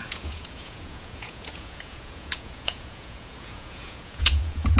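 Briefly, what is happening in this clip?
Metal spoon and chopsticks clinking and scraping irregularly against a ceramic bowl while eating, with scattered dull low thumps from the table.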